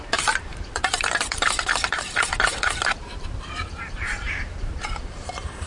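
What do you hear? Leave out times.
Metal spoon beating sour curd in a small steel cup.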